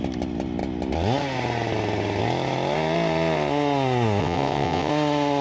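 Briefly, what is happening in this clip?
Husqvarna two-stroke chainsaw ripping a hard maple round lengthwise along the grain, the noodling cut that throws long shavings. The saw runs at low revs.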